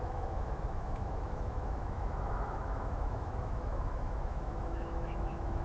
Sounds of lake Žirgų g., Utena, Lithuania - Sounds of lake
Sounds of lake
11 October 2018